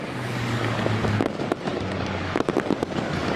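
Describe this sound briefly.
Consumer fireworks display going off without pause: a rapid stream of bangs and crackling.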